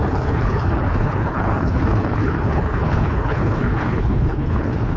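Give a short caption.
Steady rumble of wind buffeting a bike-mounted action camera's microphone, mixed with fat-bike tyres rolling over gravel and dirt at speed.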